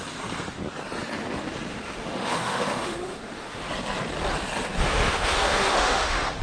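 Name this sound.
skis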